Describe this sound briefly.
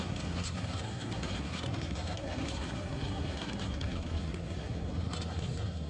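Bobcat T650 compact track loader's diesel engine running steadily under load, with a Blue Diamond severe-duty brush cutter working on the front.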